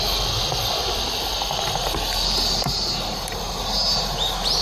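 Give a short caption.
Chorus of insects singing from the grassy lakeshore: a steady high-pitched drone with repeated swelling phrases.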